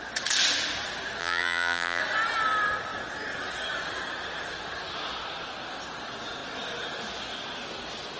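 A sharp crack of a bamboo shinai striking, about half a second in, followed by a kendo fighter's drawn-out kiai shout lasting about a second and a half, over the steady murmur of a large sports hall.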